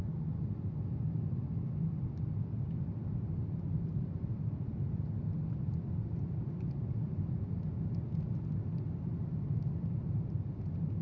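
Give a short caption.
Steady cabin noise of a Boeing 777-300ER in cruise, a low, even roar of airflow and engines heard from an economy seat.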